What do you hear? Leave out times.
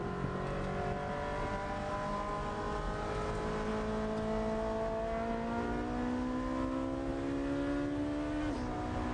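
Ferrari Challenge race car's V8 engine, heard from inside the cockpit, accelerating hard under full throttle in fourth gear with its pitch rising steadily.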